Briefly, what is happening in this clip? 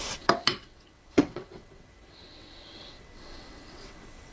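EMCO metal lathe running with the tool cutting a small metal part.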